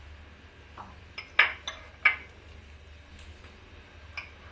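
Metal spoon clinking and scraping against a bowl while scooping out sweetcorn kernels: a few sharp clinks between about a half and two seconds in, then some fainter taps.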